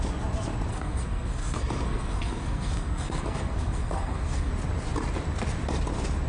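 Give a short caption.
Tennis rally on a clay court: a racket striking the ball and the ball bouncing make scattered sharp pops, over a steady low rumble.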